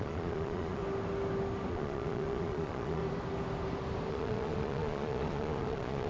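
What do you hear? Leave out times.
Waterfall: a steady rush of falling water.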